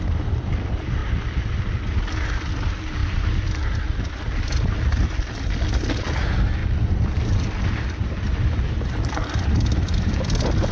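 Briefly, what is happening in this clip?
Wind rumbling over the microphone of a mountain bike riding fast down a dirt singletrack. Tyres crunch on loose dirt and rocks, and the bike rattles in frequent clicks.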